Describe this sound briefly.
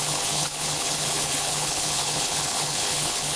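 Belt grinder running with a steel knife blank held by hand against its fine-grit belt, giving a steady grinding hiss over the motor's low hum. This is the rough grind that takes the worst off a thin farrier's knife blade.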